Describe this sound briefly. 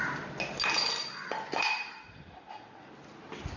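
Stainless-steel vessels clinking and clanging as they are handled and put away into a wire basket rack.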